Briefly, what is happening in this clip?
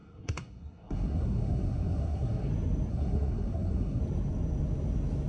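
A few sharp clicks.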